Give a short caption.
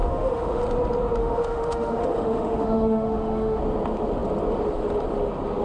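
Kepler e-bike at speed: wind and road rumble with a steady whine that slides slowly down in pitch as the bike slows from about 31 to 23 mph.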